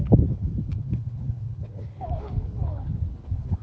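Wind rumbling on the microphone, with a few handling clicks. Voices of other people talking can be heard in the background from about two seconds in.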